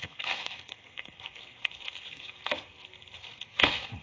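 Hands handling a papery hornet nest comb on a plastic sheet: scattered small clicks and light crackles, with one louder knock near the end.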